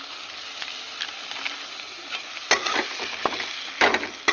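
Drumsticks and potato frying in oil in a metal kadai, with a steady sizzle. From about two and a half seconds in, a metal spatula stirs and scrapes against the pan in several sharp scrapes and knocks.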